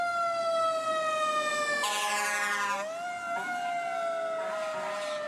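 Fire engine siren wailing, its pitch sliding slowly downward. About two and a half seconds in it rises again and then falls once more, with a harsher change in the tone shortly before that.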